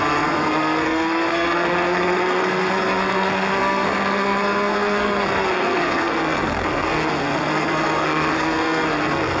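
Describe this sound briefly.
Cadet kart's small engine, heard from onboard at racing speed.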